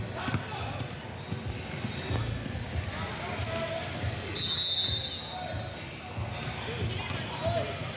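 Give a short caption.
A basketball bouncing on a hardwood gym floor, with voices echoing around the hall.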